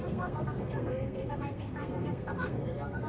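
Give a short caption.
Steady running noise of an E353 series limited express train, heard from inside the passenger car as it travels along the line: a constant low rumble of wheels and running gear on the rails.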